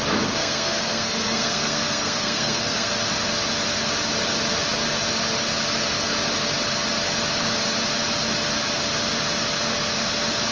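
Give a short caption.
Matsuura H.Plus-630 horizontal machining centre running with a KOMET KOMTRONIC facing head in its spindle, turning contours on a chucked part.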